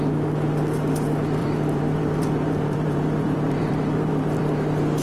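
A steady low hum runs throughout. Over it come faint soft clicks and rustles from a hand-squeezed piping bag pushing out thick icing, and a louder crinkly rustle of the bag near the end.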